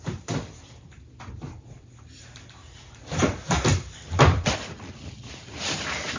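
Scattered thumps and knocks of a child moving about on a floor and bumping furniture: a few faint ones early, then a louder cluster from about three to four and a half seconds in, and another just before the end.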